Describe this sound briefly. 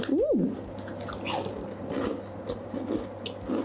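Close-up chewing of small milk cookies, a run of soft crunches.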